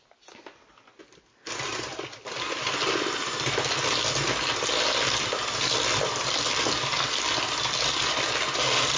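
KitchenAid electric hand mixer switched on about two seconds in, its motor and beaters then running steadily as they beat an egg into creamed shortening and sugar in a stainless steel bowl.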